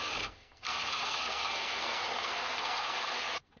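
A power tool running in two bursts: a short one that stops about half a second in, then a steady run of nearly three seconds that cuts off suddenly.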